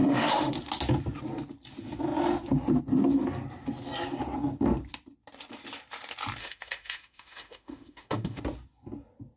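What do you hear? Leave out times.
Masking tape being peeled off a hard plastic RC Jeep body in short tearing pulls, with the crinkle of the loose used tape.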